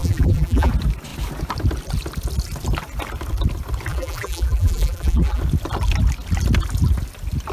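Canoe paddling: paddles stroking through calm water as the canoe moves along, with gusts of wind on the microphone.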